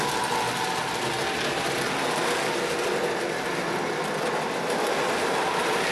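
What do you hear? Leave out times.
Lionel toy train, a diesel locomotive pulling flatcars and a caboose, running on three-rail tubular O27 track: a steady motor hum and wheel clatter over the rail joints.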